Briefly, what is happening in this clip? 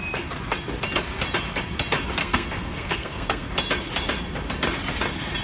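Kiamichi Railroad freight train's covered hopper cars rolling past close by: a steady low rumble with many sharp clicks and knocks from the wheels and couplers, and a few brief high wheel squeals.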